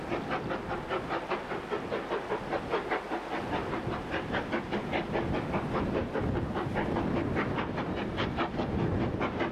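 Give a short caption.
A steam train passing, its coaches rolling along the rails with a steady rush of noise.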